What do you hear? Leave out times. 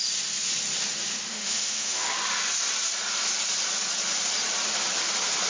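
Sewer vacuum hose nozzle sucking air: a loud, steady rushing hiss.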